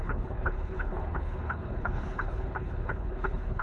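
Semi-truck's turn-signal flasher ticking steadily in the cab, about three ticks a second, over the low, steady idle of the truck's diesel engine.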